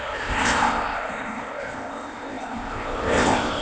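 Road and traffic noise heard from inside a moving car, swelling twice: about a second in and again near the end, with a low engine hum underneath.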